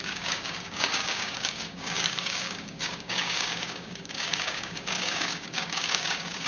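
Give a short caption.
Baking parchment crinkling and crackling as it is peeled off a warm, freshly baked sponge sheet, in a near-continuous run broken by a few brief pauses.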